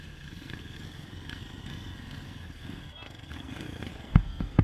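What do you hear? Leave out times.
Honda CRF230 trail bike's single-cylinder engine riding a rough trail, its pitch rising and falling as the throttle is worked. Several sharp knocks and thuds break through.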